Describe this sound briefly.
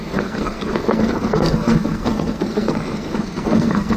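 Mountain bike riding over a rough trail: steady tyre and riding noise with frequent knocks and clatter from the bike over bumps.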